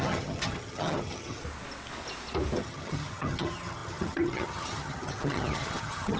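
Bare feet and hands knocking and thudding on wooden steps and cabinetry while climbing up a boat's companionway ladder: about seven scattered, irregular knocks with a low background between them.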